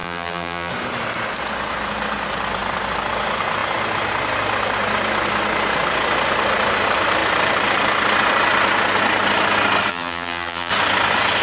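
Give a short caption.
Volvo heavy-haulage tractor unit's diesel engine running steadily while it pulls a loaded low-loader trailer.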